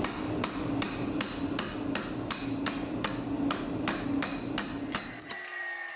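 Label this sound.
hammer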